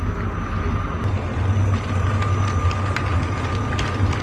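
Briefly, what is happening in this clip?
A motorised Lego model light-rail car running on plastic Lego track: a steady low motor hum with a faint whine, and its wheels clicking over the track joints.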